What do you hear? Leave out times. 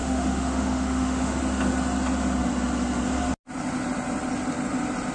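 Komatsu crawler excavator's diesel engine running steadily.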